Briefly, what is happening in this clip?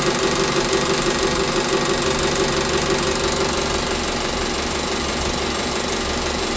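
Diesel injection pump test bench running a Bosch distributor injection pump at a steady speed, the bench drive turning the pump while its injectors spray into the graduated measuring glasses.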